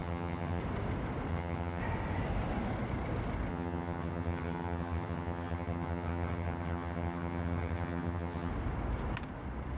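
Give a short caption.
Steady outdoor city noise: a continuous rush of road traffic.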